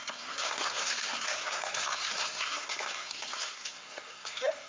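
Black Labrador retriever giving one short whine about four and a half seconds in, the loudest sound here, over scattered light scuffs and splashes of the dogs moving at the water's edge.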